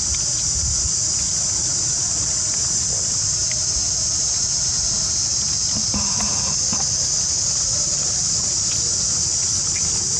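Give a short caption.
Steady, high-pitched chorus of insects, unbroken and even, with a low rumble and a few faint clicks beneath it.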